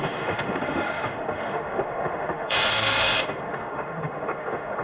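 Passenger train running along the track, a steady rumble with light clicks. A short, steady train horn blast lasts under a second about three seconds in.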